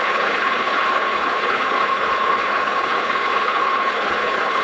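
A 16-inch Monarch metal lathe running steadily at low speed with a steady whine, while a hand-fed tool trims brass braze off a spinning part.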